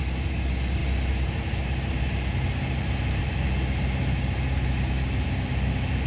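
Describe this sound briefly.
Steady drone of a Piper PA-28-181 Cherokee Archer II's four-cylinder Lycoming engine and propeller, heard from inside the cabin.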